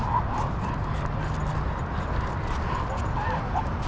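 A dog on a leash giving short whines and yips, over a steady low rumble with faint clicks.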